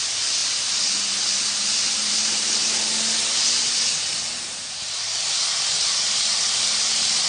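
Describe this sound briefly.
N-gauge model train running on its track: a steady whirring hiss from the motor and wheels with a faint low hum.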